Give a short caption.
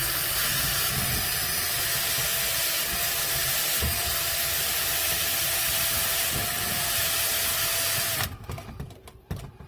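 Cordless drill turning an adjustable circle cutter through galvanized sheet-metal ductwork: a steady motor tone with the cutter scraping the metal.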